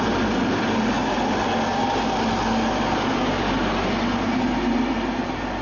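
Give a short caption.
DB class 612 diesel multiple unit running through a station, its diesel engines and wheels swelling as it comes in and passing close by.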